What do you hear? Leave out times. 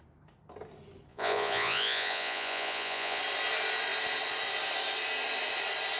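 Hitachi C12FSA sliding compound miter saw switched on: after a couple of clicks.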